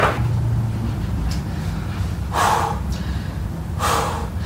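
A man's breathing: two short, forceful breaths, one about halfway through and one near the end, as he braces under a loaded barbell for a bench press.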